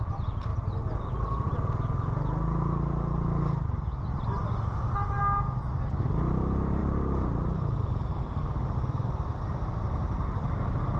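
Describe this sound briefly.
Motorcycle engine heard from the rider's seat, rising and falling in pitch several times as it speeds up and slows in city traffic, over steady wind and road noise.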